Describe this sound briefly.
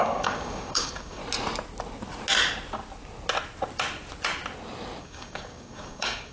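Irregular small metal clicks and taps as a hand driver turns and seats large-flange button-head bolts holding brake-line clips on a motorcycle fork guard.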